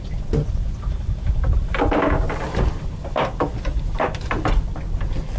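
A few sharp knocks and clicks of gear handled aboard a small wooden fishing boat, over a low steady rumble.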